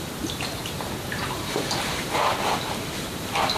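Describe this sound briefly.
A towel being worked over wet hair at a shampoo basin: soft rubbing, scattered drips and small clicks.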